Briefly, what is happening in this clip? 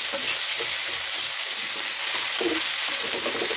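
Prawns frying in hot oil in a pan, nearly done: a steady sizzle throughout. A utensil stirring them scrapes and knocks against the pan now and then.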